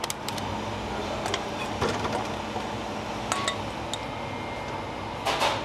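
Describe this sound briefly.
A steady hum of kitchen machinery throughout.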